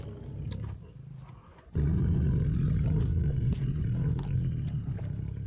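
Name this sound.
tiger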